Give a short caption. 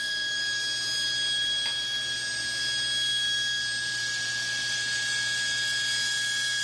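Steady high whine of running woodshop machinery, a single tone with overtones.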